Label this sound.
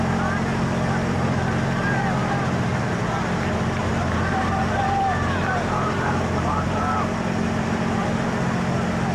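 crowd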